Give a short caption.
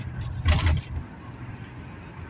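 Steady low road and engine rumble from inside a moving car's cabin. Several sharp clicks and knocks cut through it.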